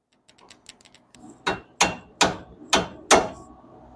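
Hand ratchet working the outer tie rod end's nut loose on the steering knuckle. First comes a quick run of light clicks, then five or six louder, sharp metallic clicks about every half second.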